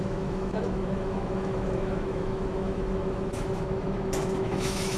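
Steady mechanical hum of restaurant kitchen machinery, with a few light clinks between about three and a half and five seconds in.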